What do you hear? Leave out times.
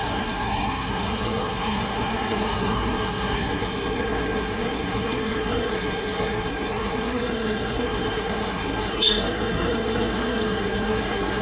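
Truck-mounted concrete boom pump running steadily during a concrete pour, a constant engine and pump drone with a few steady tones.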